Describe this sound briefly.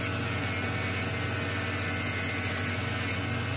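A small electric motor, such as a power tool's, running steadily with a constant hum.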